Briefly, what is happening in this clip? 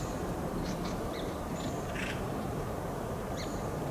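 Acorn woodpeckers calling.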